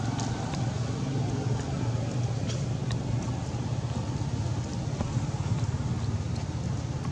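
Steady low motor rumble, with a few faint clicks over it.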